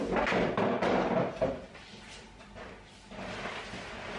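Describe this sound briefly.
Chairs being moved and set down on the floor.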